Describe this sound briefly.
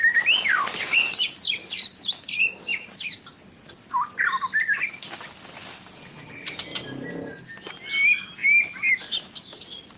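Forest birds chirping and calling: many short whistled notes, some rising, with a few sharp clicks between them.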